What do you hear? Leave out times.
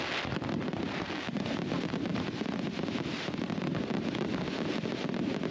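Fireworks display firing a rapid barrage of aerial shells.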